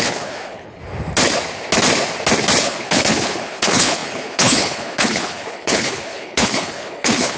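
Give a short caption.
Rapid strings of gunshots from a competitor shooting a 3-gun stage, opening with semi-automatic rifle fire.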